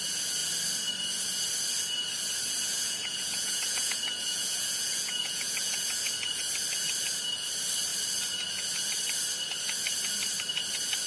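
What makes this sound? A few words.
insects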